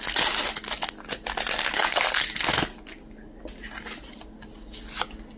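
Foil wrapper of a Pokémon Cosmic Eclipse booster pack being torn open and crinkled for about three seconds, then only faint rustles as the cards are handled.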